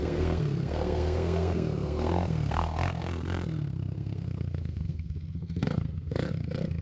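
ATV engine running and revving as the quad is ridden around, over a steady low engine rumble. A few sharp clattering knocks come about five and a half to six and a half seconds in.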